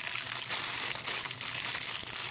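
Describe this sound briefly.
Plastic cracker sleeve crinkling as it is squeezed and shaken, crushed Ritz crackers pouring out onto a casserole, a steady crackle of many fine clicks.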